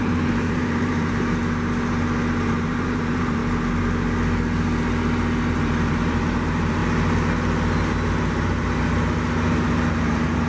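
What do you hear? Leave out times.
NJ Transit diesel locomotive engine running close by, a steady drone with a hum.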